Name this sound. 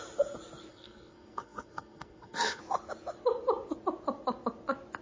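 laughter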